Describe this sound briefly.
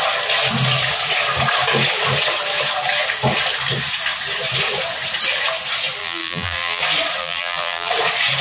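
Water running and splashing in a sink while a rice pot is rinsed and rubbed out by hand with water only, no soap. The pot knocks against the sink now and then.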